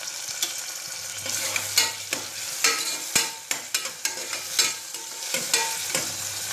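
Chopped tomatoes and shallots sizzling in hot sesame oil in a small metal pressure cooker. A utensil stirs them, scraping and knocking against the pot again and again through most of the stretch.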